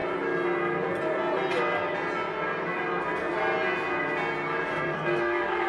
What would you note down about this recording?
Festtagsglocken mal zwei die sich konkurrenzieren auf der Piazza zwischen der Feier und dem Beginn des Nationalfeiertages